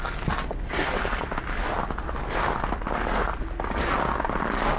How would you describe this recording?
village Weyer, Villmar, walking around the church on frozen ground, -12°, (Sony PCM D50, Primo EM172)